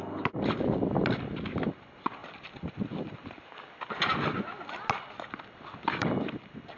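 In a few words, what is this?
basketball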